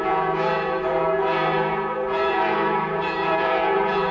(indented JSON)
{
  "title": "Katedralna, Opole, Poland - (43) The cathedral bells",
  "date": "2016-11-13 12:00:00",
  "description": "Binaural recording of the cathedral bells in Opole.\nrecorded with Soundman OKM + Zoom H2n\nsound posted by Katarzyna Trzeciak",
  "latitude": "50.67",
  "longitude": "17.92",
  "altitude": "155",
  "timezone": "Europe/Warsaw"
}